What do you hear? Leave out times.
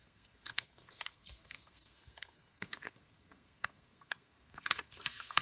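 Wrapping paper rustling and crackling as hands fold, crease and tuck it, in irregular clusters of sharp crackles with short pauses between.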